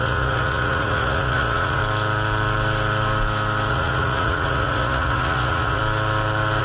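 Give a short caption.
Gas string trimmer engine running steadily at high speed while the trimmer line edges grass along a concrete sidewalk, with a few brief ticks.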